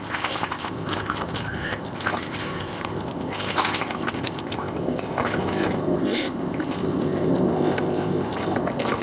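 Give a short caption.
Shallow water sloshing and splashing as a toy excavator's bucket and tracks are dipped and pushed through it. Scattered small clicks and splashes sit over a steady wash of water and wind.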